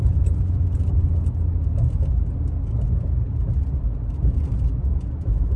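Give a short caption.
A vehicle being driven: steady low engine and road rumble, with faint scattered rattles.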